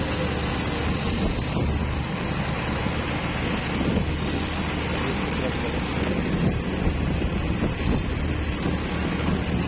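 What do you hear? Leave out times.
Busy road traffic: a steady wash of vehicle engine and tyre noise.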